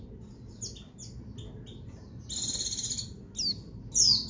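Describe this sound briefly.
Female white-eye (pleci) calling.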